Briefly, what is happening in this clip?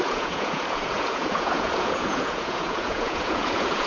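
River running high and fast over a shallow riffle: a steady, even rush of water.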